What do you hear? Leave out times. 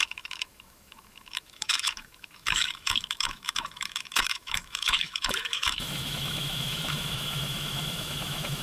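Muffled underwater sound picked up by a Water Wolf camera on a fishing line.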